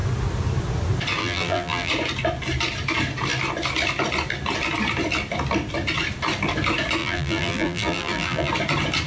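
A stick stirring liquid in a plastic tub, a fast run of scraping clicks against the tub's sides that starts about a second in and eases off near the end. Before it there is only a low hum.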